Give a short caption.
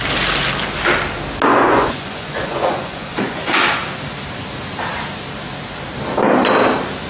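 Dishes knocked and set down on a wooden counter: a short rustle and scrape.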